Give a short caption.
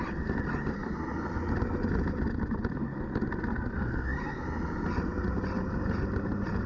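JLB Cheetah 4WD brushless RC car driving hard on a dirt field, heard from a camera mounted on the car. The motor's whine rises and falls with speed.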